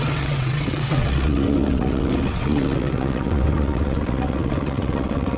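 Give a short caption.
Dirt bike engine running at low trail speed.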